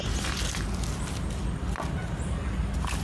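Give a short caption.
Scattered knocks and clunks of wooden poles and stones being handled and set while building a pole shelter.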